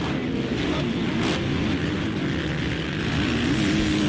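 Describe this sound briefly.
Motocross dirt bike engines revving hard under racing throttle.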